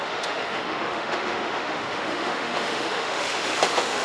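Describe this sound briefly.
JR West 683 series electric train pulling out.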